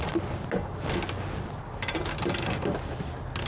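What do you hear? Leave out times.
Ratchet handle with a 1 1/16 inch socket clicking in short irregular strokes, with a few metal clicks and knocks, as a new anode rod is tightened into an RV water heater tank.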